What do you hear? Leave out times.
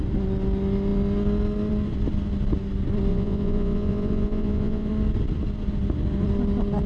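Suzuki GSX-R1000's inline-four engine heard from the rider's seat, pulling away and revving up through two upshifts.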